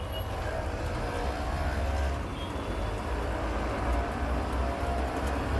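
Inside the cabin of a moving city bus: steady low engine rumble and road noise as it drives along.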